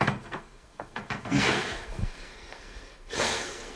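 Light knocks and two short rustling swells in a small room, with a sharp knock near the end.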